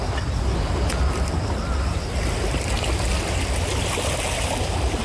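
Steady wind rumble on the microphone over the wash of seawater among the shore rocks.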